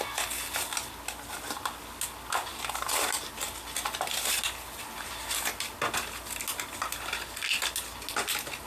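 Plastic blister pack and cardboard backing card of a Matchbox die-cast car being torn and pried open: irregular crinkling with sharp plastic clicks and snaps, the loudest snap about seven and a half seconds in.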